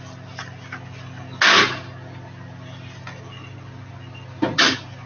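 Paper being handled: a short rustle about one and a half seconds in and a double rustle near the end, over a faint steady low hum.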